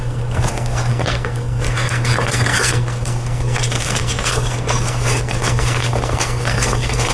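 Paper banknotes being handled, with the crinkle of a clear plastic zip pocket in a budget binder as bills are slid in and out of it and then fanned and counted. The rustling and crackling is irregular, with sharp snaps throughout.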